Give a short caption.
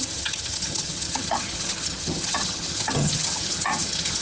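Food sizzling in a frying pan on a gas stove, a steady hiss with scattered crackles and taps as the pieces are turned with chopsticks.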